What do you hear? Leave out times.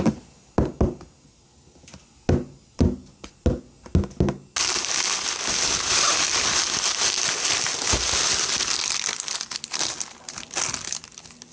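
Unboxing noise. First come a handful of sharp cracks and tearing sounds as the cardboard box is opened.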